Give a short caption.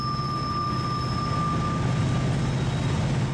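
Freight train cars rolling past at a crossing: a steady rumble and clatter of wheels on the rails.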